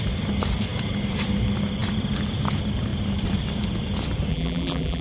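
Crickets trilling steadily at a high pitch over a low steady hum, with scattered soft footsteps on wet paving.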